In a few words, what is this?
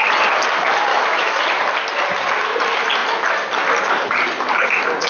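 audience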